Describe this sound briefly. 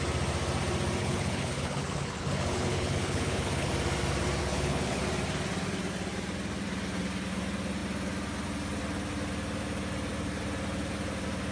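Diesel engine of a 1998 Morbark 1300 tub grinder running steadily.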